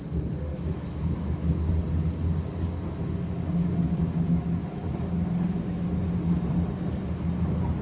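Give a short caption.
Interior running noise of a Kawasaki Heavy Industries C751B electric metro train travelling at speed: a steady low rumble of wheels on rail.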